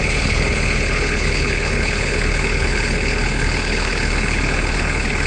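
Bull backhoe loader's diesel engine running steadily with an even, unchanging note.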